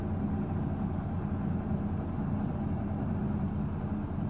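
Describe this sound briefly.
Cabin sound of a 2005 Isuzu Erga PJ-LV234N1 route bus, its six-cylinder diesel idling steadily, with a few faint clicks.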